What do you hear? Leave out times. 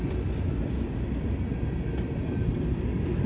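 Grain hopper cars of a freight train rolling past close by.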